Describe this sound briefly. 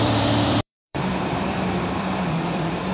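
Engine-driven tree-removal machinery running steadily with a low hum.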